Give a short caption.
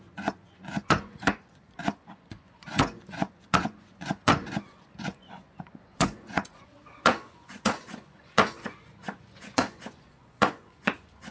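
A knife chopping raw chicken wings into pieces on a wooden chopping block.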